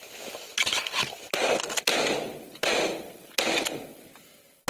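Shotguns firing a rapid volley of about six shots, each sharp report trailing off in a short echo.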